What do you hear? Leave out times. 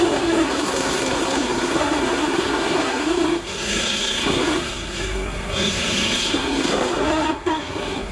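Delta 46-460 wood lathe running while a turning tool cuts a spinning olive wood blank.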